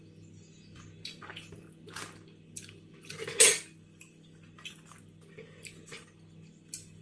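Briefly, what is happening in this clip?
Serving spoons scraping and knocking against a large metal cooking pot and a plastic tub as cooked jollof rice is scooped out. The scrapes and light clicks are broken by four louder knocks spread through, over a steady low hum.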